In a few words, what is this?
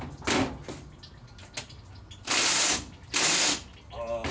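hammer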